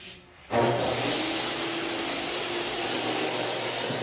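An electric motor switches on suddenly about a second in. Its whine rises quickly as it spins up, then it runs steadily at full speed with a loud hiss.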